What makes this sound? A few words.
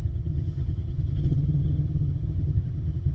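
UTV engine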